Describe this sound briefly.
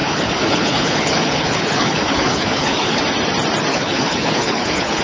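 Atlantic Ocean surf on the beach, heard as one steady, even rushing wash with no single wave standing out.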